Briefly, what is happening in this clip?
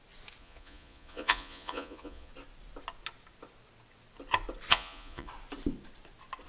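Scattered metallic clicks and light knocks as a new water pump is handled and seated onto its locating dowels on a Honda 3.5 L V6 engine block.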